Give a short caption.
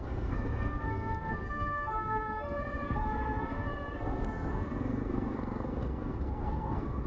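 French-style two-tone emergency siren, switching back and forth between a high and a low note, over the steady running of a small single-cylinder motorcycle engine in traffic.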